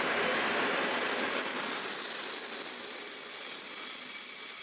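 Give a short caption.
PKP Intercity passenger train hauled by an EU160 electric locomotive running past along the platform. The loco's motor whine falls in pitch over the rolling wheel noise.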